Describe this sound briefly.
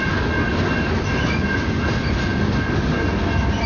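Long CN freight train rolling past at close range: a steady rumble of tank cars and covered hoppers, with wheels clacking over rail joints. A steady high ringing tone sits over it.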